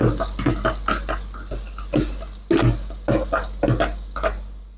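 Spoon tapping and scraping inside a plastic bowl as thick blended pepper is emptied into a pot, with wet plops: a run of irregular sharp taps that stops suddenly shortly before the end.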